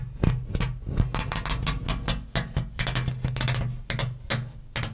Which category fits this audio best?
Sound effects > Objects / House appliances